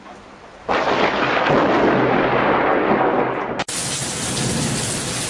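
A sudden loud thunderclap about half a second in, rumbling and slowly fading over about three seconds. It then gives way abruptly to heavy rain pouring steadily.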